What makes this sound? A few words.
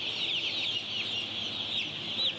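chick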